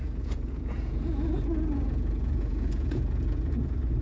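Land Rover engine idling, heard from inside the cabin as a steady low hum, with two faint clicks as the transfer-case lever is shifted into low range with the centre differential locked.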